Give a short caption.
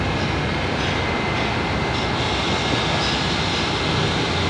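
R68A subway train standing at the platform with its doors closed, giving off a steady rumble and hum.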